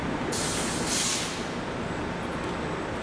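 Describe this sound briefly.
PCC streetcar running past close by and coming to a stop, with a steady rumble.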